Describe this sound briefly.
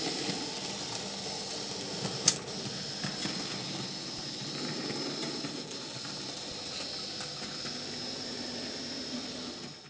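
Small 12-volt model tram drive (a Haling traction unit) running steadily, a constant hiss with a thin high whine, with scattered light clicks from the wheels on the model track.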